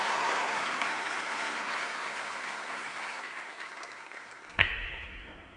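Studio audience applauding, the clapping dying away over about five seconds. Then a sudden deep hit from a rap backing beat rings out, and a second hit follows right at the end.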